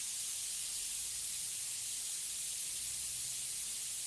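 Steady high-pitched hiss with a faint low hum underneath, unchanging throughout: the background noise of the room and recording.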